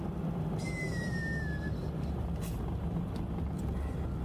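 Steady low rumble of a vehicle's engine and tyres on a snow-covered highway, heard from inside the cabin. About a second in comes a brief thin high squeak that falls slightly in pitch.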